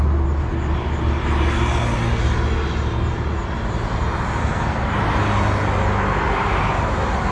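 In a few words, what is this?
drone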